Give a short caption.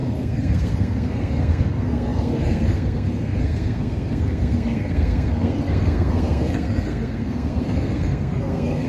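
Freight train cars rolling steadily past on steel wheels, with a continuous low rumble and repeated clicks of the wheels over the rail joints.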